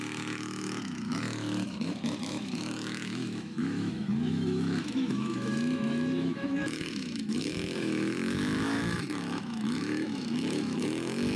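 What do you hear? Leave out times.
Mega truck's engine revving hard, its pitch climbing and falling again and again as the throttle is worked.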